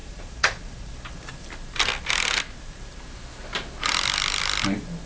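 Power ratchet wrench run in two short bursts, one about two seconds in and a longer one about four seconds in, driving down the nuts of the small clamp bands on a metal diaphragm pump, with a few light metal clicks between.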